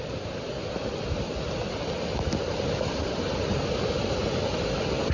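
Steady rush of water from a small waterfall pouring off a rock cliff, with a sharp click a little past halfway and a heavier thump near the end.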